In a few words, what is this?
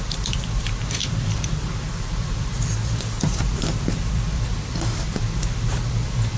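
toy parts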